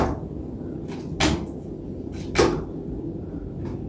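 Playing cards flipped face up onto a tabletop one at a time, four short slaps a little over a second apart.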